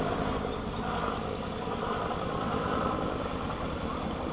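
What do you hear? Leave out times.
Steady low engine rumble.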